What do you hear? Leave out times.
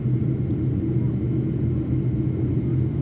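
Jet airliner in flight heard from inside the cabin: the steady drone of the turbofan engines and rushing airflow, with a strong low hum.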